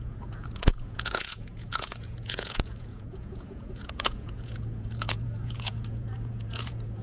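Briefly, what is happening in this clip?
Shetland sheepdog crunching and chewing a hard treat close to the microphone.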